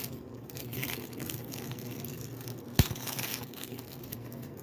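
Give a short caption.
Plastic shrink-wrap on a Blu-ray case being peeled off and crinkled by hand, with uneven crackling.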